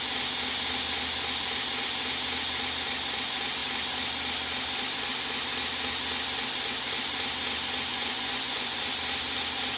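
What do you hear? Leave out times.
Belt grinder motor and belt running steadily.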